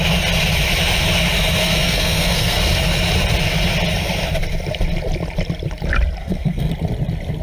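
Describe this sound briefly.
Diver breathing underwater through a diving regulator.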